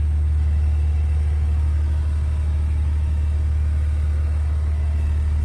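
Steady low rumble of the box truck's engine, heard from inside the cargo box.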